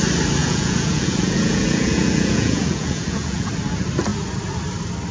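Steady low rumble like a vehicle engine, easing off about two and a half seconds in, with one faint click about three and a half seconds in.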